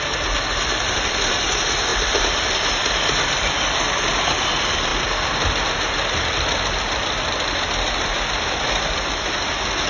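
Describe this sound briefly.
Vintage Märklin model train running on metal M-track: a steady rattling run of wheels and motor.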